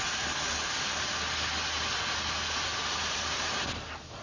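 A metalworking tool running with a loud, steady hiss over a low hum. It stops sharply about four seconds in, leaving a fainter hiss that fades away.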